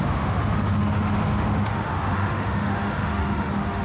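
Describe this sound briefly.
Steady low drone of a distant engine over a noisy outdoor rumble.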